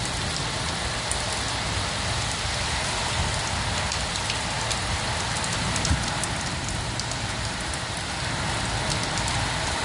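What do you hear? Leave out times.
Heavy rain falling steadily onto standing water on a flooded paved courtyard: a dense, even hiss with scattered sharp drop taps.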